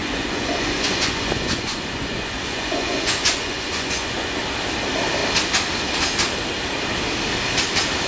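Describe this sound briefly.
Freight wagons loaded with rail rolling past at speed: a steady rumble and clatter of wheels over the track joints.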